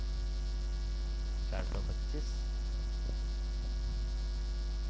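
Steady electrical mains hum: a constant low tone with a ladder of evenly spaced overtones.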